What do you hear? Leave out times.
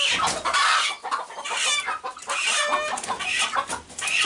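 Young chickens clucking and squawking, many short calls overlapping without a break.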